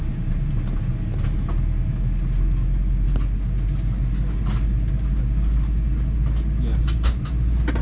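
Steady low rumble inside the cabin of a Boeing 787-9 airliner on the ground, from its engines and air systems, growing a little louder about half a second in. Near the end comes a run of sharp clicks and knocks.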